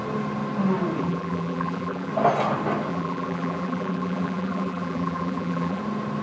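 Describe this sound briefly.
A steady engine hum at idle.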